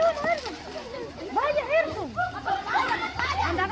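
A crowd of children shouting and chattering excitedly, several voices overlapping, as they scramble on the ground for fallen piñata candy.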